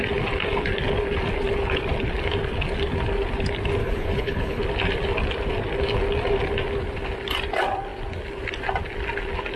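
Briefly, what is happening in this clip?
Gravel bike rolling over a gravel road.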